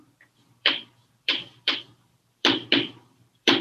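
Chalk writing on a blackboard: about six short, sharp taps at irregular intervals as the strokes hit the board.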